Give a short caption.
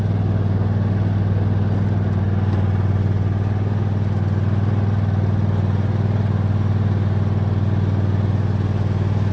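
Riding lawn tractor engine running steadily under way at a constant throttle, a continuous low drone.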